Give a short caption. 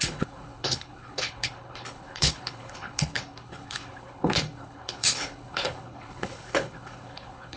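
Mahjong tiles and plastic chips clacking.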